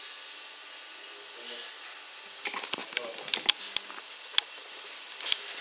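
Metal tools being handled at a metal lathe: a string of sharp metallic clicks and clinks over about three seconds in the second half, over a faint steady workshop hum.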